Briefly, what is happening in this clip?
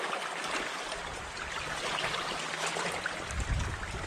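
Footsteps of someone wading in waders through shallow, knee-deep flood water, sloshing and splashing at each step.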